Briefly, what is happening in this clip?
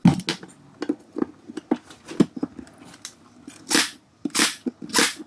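Cordless Ryobi AirStrike 23-gauge pin nailer firing headless pin nails into shiplap boards.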